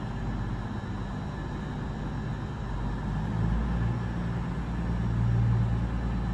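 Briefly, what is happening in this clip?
CrossCountry Class 221 Super Voyager diesel multiple unit idling at the platform.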